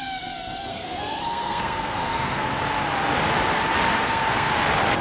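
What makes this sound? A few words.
drone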